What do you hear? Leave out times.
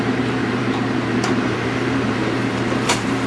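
A utensil stirring a flour-and-butter roux as it browns in a pan, with scattered clicks against the pan, over a steady hum.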